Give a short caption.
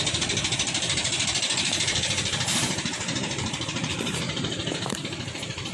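An engine running steadily.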